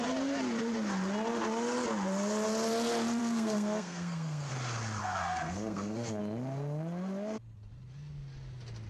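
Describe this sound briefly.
Rally cars at full race pace in quick succession, their engines revving hard and the pitch climbing and dropping with each gear change and lift off the throttle, with some tyre noise.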